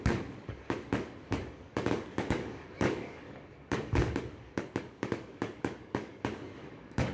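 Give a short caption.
Aerial fireworks shells launching and bursting one after another.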